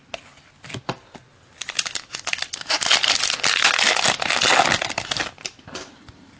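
A plastic trading-card pack wrapper being torn open and crinkled by hand: a dense crackling rustle that builds about two seconds in, peaks, and stops after about five and a half seconds. A few light clicks come first.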